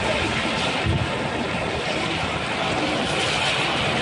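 Masala-coated fish pieces deep-frying in a wide iron kadai of hot oil: a steady sizzle that grows a little louder after about three seconds as more pieces go in.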